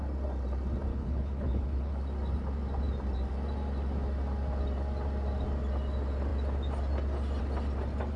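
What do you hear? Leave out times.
Heavy diesel earthmoving machinery running.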